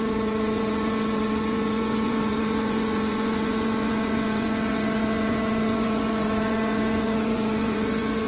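Scrap metal baler's hydraulic power unit, an electric motor driving the hydraulic pump, running under load with a steady pitched hum while the lid cylinder swings the baler lid closed.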